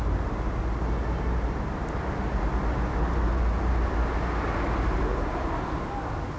Lithuania, Vilnius, cityscape
a cityscape as heard from the pile of fallen autumn's leaves
Vilnius district municipality, Lithuania